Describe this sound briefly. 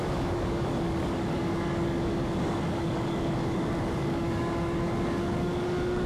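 Straight-piped BMW S1000RR inline-four engine running at high highway speed under a steady rush of wind.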